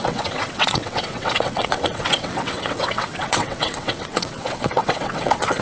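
Close-miked chewing of a mouthful of fried food: an irregular run of wet mouth clicks and smacks, with a few louder ones about three and a half and five and a half seconds in.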